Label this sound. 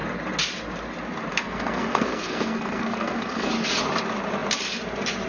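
drill press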